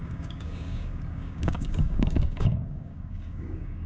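A few short clicks and knocks from hand-working a rubber spark plug boot on its lead, bunched about two seconds in, over a steady low hum.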